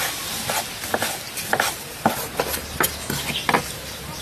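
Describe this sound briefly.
Kitchen knife slicing raw pork on a wooden cutting board.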